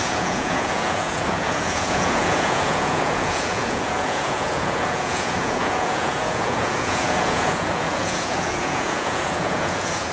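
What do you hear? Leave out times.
The 1907 J. & E. Wood four-cylinder triple-expansion mill steam engine running, turning its rope-drive flywheel.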